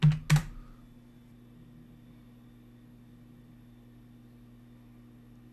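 Two sharp keystrokes on a computer keyboard about half a second in, entering the command to run a program, followed by a faint steady electrical hum.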